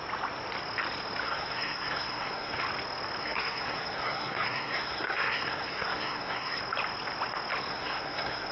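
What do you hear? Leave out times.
Insects trilling in a steady high, even tone that breaks off briefly now and then.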